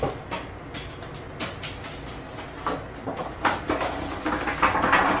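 A sheet of drawing paper being shaken and flapped to knock off loose coloured-pencil dust: scattered taps and light rustles, turning into a denser rustling over the last two seconds.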